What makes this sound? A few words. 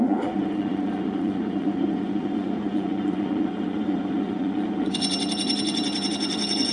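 lathe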